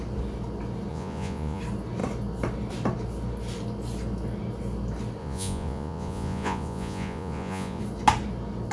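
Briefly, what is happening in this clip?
Long-handled spoon scraping and clinking against a nonstick kadai and a glass dish as cooked chicken is served out: scattered light clinks.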